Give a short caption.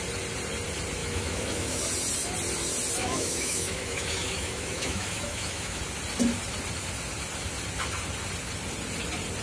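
Workshop lathe spinning an aluminium pot while a hand tool works the metal: a steady hissing machine noise over a low hum.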